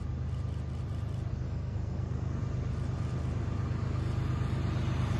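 Diesel freight locomotives running, a steady low engine drone with rail noise above it, growing slowly louder.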